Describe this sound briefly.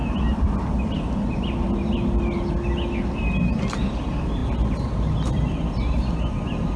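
Small birds chirping and singing in quick, short notes over a faint, steady low rumble.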